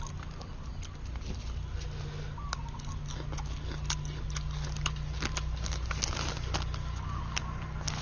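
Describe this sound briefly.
A person chewing food close to the microphone, with scattered soft crunches and mouth clicks.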